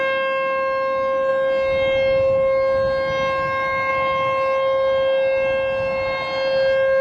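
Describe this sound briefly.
American Signal T-128 rotating outdoor warning siren sounding a steady, unwavering tone.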